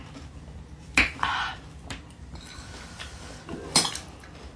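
A spoon clinking and scraping against a plate of food: a sharp clink about a second in, followed by a short scrape, and another clink near the end.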